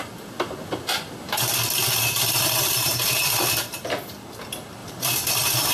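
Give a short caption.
Manual chain hoist lifting an engine, its hand chain rattling through the hoist as it is pulled hand over hand.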